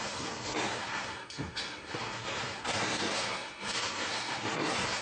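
Scattered scuffs, rustles and knocks of a person moving about and walking up across a wooden floor.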